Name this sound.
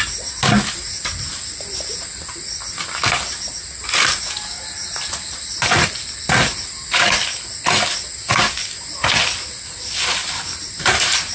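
broom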